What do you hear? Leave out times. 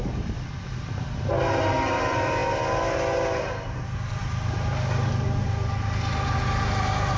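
BNSF freight train's air horn sounding the grade-crossing pattern: two long blasts, a short one and a long one, the last the loudest. Under the horn.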